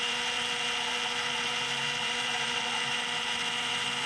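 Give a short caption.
Benchtop mini lathe running at a steady speed, its motor and gear train giving a constant whine, while it turns a metal part.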